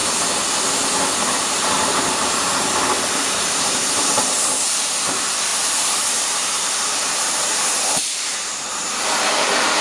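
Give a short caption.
Oxy-methane flame-cutting torch of a Zinser CNC 2030 gantry cutter burning through 35 mm steel plate: a loud, steady hiss of the gas jet.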